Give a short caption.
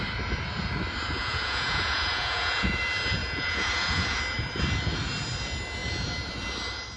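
Jet airliner's engines running as it moves along the runway: a deep rumble under a steady high whine.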